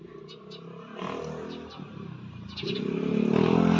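A motor vehicle's engine running at a steady pitch, growing louder as it approaches.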